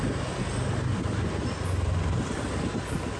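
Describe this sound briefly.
Wind buffeting the microphone over the low rumble of riding along on a motorbike, rising and falling unevenly.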